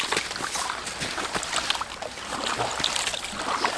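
Water splashing and sloshing around a kayak as it is paddled, in a dense, irregular run of small splashes.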